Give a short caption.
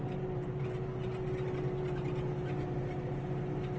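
Kioti NX6010 tractor's diesel engine running at a steady speed while it drives a bush hog rotary cutter through a clover plot, with a constant mechanical whine over the engine hum.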